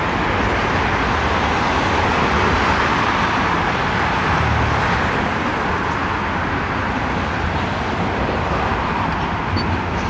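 Steady hum of car traffic on the Brooklyn Bridge roadway beneath the pedestrian walkway.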